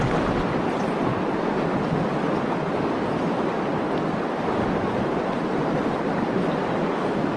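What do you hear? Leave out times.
Shallow mountain stream rushing steadily over rocks and cobbles, heard close to the water.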